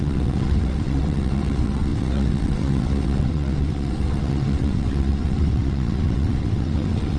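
Steady low rumble of engine and airflow noise inside a Boeing 737-800's cabin on final approach, heard at a window seat over the wing, its CFM56-7B turbofans running at low approach thrust.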